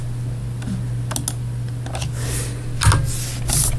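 A few scattered computer keyboard keystrokes as letters are typed into an online crossword grid. The loudest comes about three seconds in, over a steady low hum.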